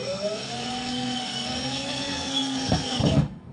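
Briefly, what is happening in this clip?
Cordless drill running into the ceiling framing overhead.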